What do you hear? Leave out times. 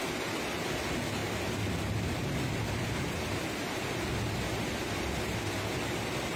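Steady rain, a dense even hiss.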